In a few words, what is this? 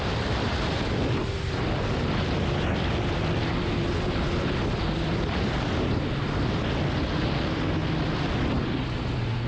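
snowmobile engine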